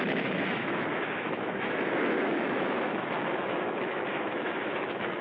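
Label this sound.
gunfire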